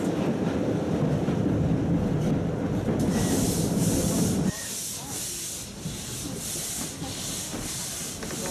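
Low rumble of a train running on the track. About three seconds in, the Blanc-Misseron 020+020 Mallet steam locomotive starts sounding its rhythmic hissing exhaust chuffs, about two a second, and near five seconds the rumble drops away, leaving the chuffs.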